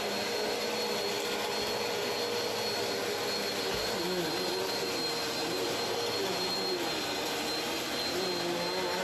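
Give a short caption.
Stick vacuum running steadily over a shag rug during a pre-vacuum.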